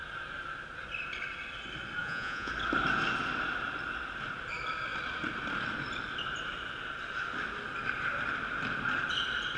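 Echoing sports-hall ambience: scattered short squeaks and distant shouts from players moving on the wooden court, over a steady high hum.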